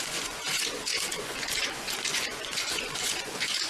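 Baking paper crinkling and rustling faintly in irregular soft ticks as hands press a round of bread dough down into a paper-lined glass dish.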